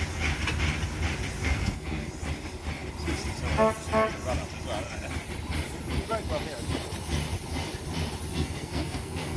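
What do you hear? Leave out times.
Foden steam wagon running on the road: a fast, even exhaust beat over a steady low rumble and hiss.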